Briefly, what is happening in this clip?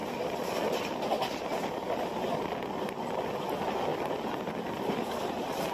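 Running noise of an express passenger train at speed, heard from an open coach doorway: a steady rumble of wheels on rail.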